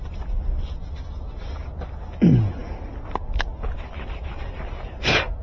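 Light handling noises under a low steady rumble; a sharp thump with a quickly falling pitch about two seconds in, and a short rustle near the end.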